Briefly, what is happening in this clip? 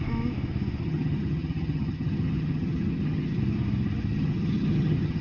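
ATV engine idling steadily, a low even rumble.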